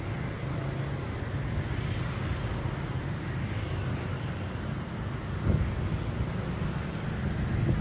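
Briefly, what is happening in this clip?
Street traffic of motorbikes riding past, a steady low engine rumble.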